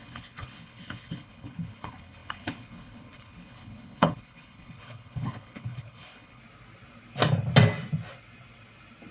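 Scattered knocks and taps of kitchen utensils, with a louder clatter of a pan at the gas stove about three quarters of the way through.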